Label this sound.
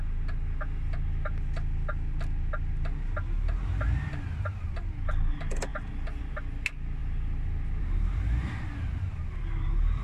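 truck engine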